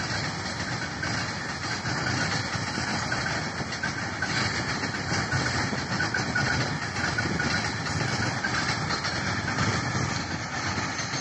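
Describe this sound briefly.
Indian Railways BCNA covered freight wagons rolling past on steel rails: a steady rumble and rattle of wheels and wagon bodies.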